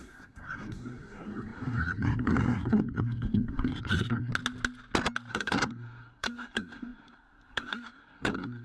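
A flock of Canada geese honking, with a quick run of sharp clicks in the middle.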